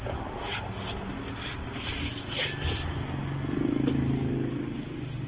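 A motor vehicle engine running steadily with a low hum, louder for a moment about three and a half seconds in, with a few faint light clicks and rubs.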